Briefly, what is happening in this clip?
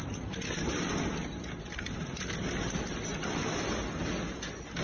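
Heavy industrial crusher breaking up material.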